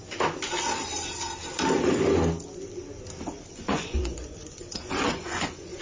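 Spatula scraping and knocking in a kadai holding a little heating oil: a few scattered sharp clicks, a stretch of scraping about two seconds in, and a dull low thump about four seconds in.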